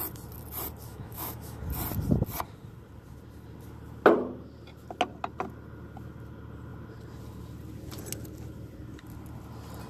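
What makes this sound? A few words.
battery terminal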